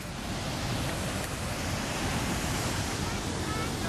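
Niagara Falls: a loud, steady rush of falling water, with wind buffeting the microphone.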